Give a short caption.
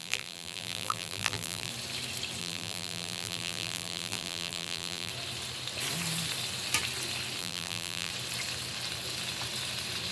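Pre-boiled chicken pieces sizzling as they fry in a wok of tomato sauce and onions, with a few sharp knocks against the pan.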